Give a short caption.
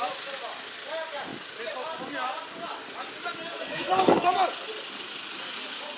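A motor vehicle's engine running steadily under men's voices.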